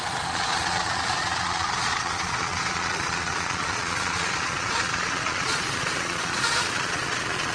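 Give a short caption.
Heavy truck engine running steadily, with scattered small knocks and clicks over it.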